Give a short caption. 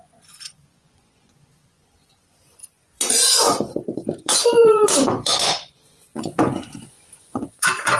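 Steel spatula scraping and clanking against a metal kadai (wok) as cauliflower curry is stirred and scooped.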